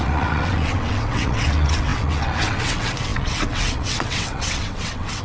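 A paintbrush stroking finish onto the end grain of a wooden tree-stump stool, a steady run of quick scratchy strokes at about three or four a second, over a low steady rumble that fades away.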